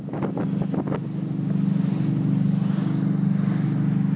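Motorboat engine running steadily under way, a low drone. Wind buffets the microphone and the wake churns behind the boat.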